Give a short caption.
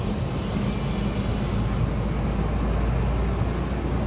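Moving bus: the engine runs steadily under loud rushing wind and road noise, heard through an open side window of the passenger cabin.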